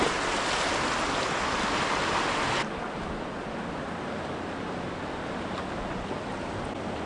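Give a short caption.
Whitewater rushing through a river rapid.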